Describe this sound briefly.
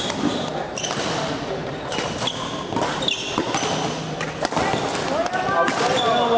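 Badminton rally in a sports hall: sharp racket strikes on the shuttlecock, footsteps and brief high-pitched squeaks of court shoes on the hall floor, with voices in the background.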